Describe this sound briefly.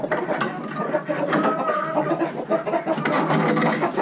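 Chickens clucking in short, repeated calls, with a few sharp clicks or knocks scattered among them.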